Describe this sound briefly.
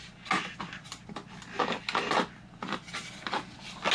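Handling noise from a 3D-printed plastic model turbofan engine being lifted and fitted onto its stand: scattered plastic clicks and knocks.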